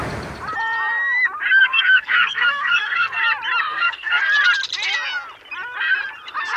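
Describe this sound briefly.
A large flock of birds calling all at once, many overlapping calls.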